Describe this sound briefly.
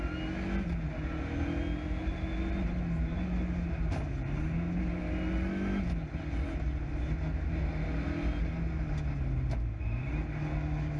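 Lancia Delta Integrale Group A's turbocharged four-cylinder engine driven hard, heard from inside the cabin: the revs climb and fall again and again, with sharp drops at lifts and gear changes.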